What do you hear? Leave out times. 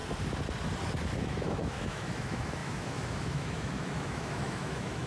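Steady engine and road noise from riding a motor scooter in dense city traffic, with other scooters running close by.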